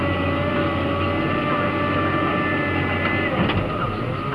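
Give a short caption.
Caterpillar 966K wheel loader's diesel engine running, heard from inside the cab while the bucket is worked, with steady high whines over the engine.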